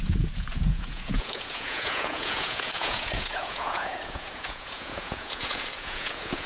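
A low rumble on the microphone that stops about one and a half seconds in. Then quieter rustling and crackling of dry milo stalks, with a few soft whispers.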